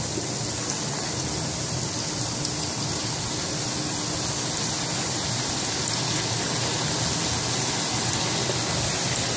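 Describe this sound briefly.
Urad dal imarti batter deep-frying in hot oil: a steady sizzle that grows slightly louder, with a few small pops.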